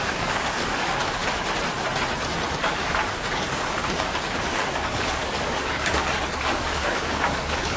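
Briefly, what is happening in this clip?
Heavy rain falling steadily: a dense, even hiss with many scattered sharper drop splashes.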